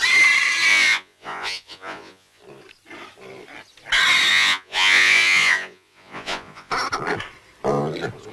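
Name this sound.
pig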